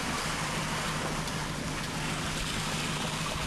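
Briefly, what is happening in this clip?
Open-water ambience: wind and rippling water.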